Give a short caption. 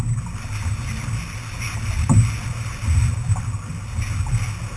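Outrigger canoe under paddle, heard from a camera mounted on the hull: a steady low rumble of wind and water buffeting the mount, with a few sharp knocks scattered through.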